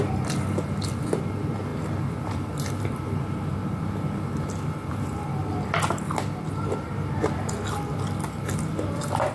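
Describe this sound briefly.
A person chewing and biting chicken and rice eaten by hand, with small scattered clicks and smacks close to the microphone, over a steady low hum.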